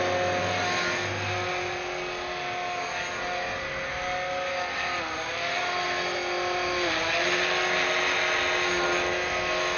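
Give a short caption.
Electric 450-size RC scale helicopter (Rotorscale AS350) in flight: a steady whine of the motor and rotors.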